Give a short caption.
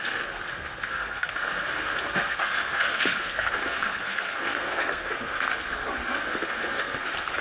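Water splashing and churning as young African elephants swim and roll in a waterhole. A steady sloshing runs throughout.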